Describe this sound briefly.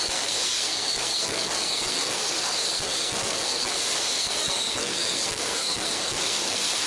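Fireworks going off close by, a loud, dense continuous crackling of small bursts.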